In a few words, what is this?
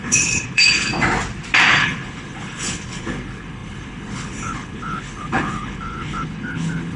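phone keypad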